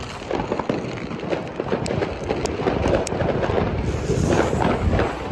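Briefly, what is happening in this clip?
Fireworks going off: a ground fountain spraying sparks, with dense, irregular crackling and many sharp bangs.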